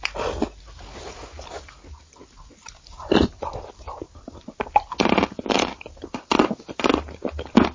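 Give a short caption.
Hard edible clay chunks mixed with clay paste being bitten and chewed.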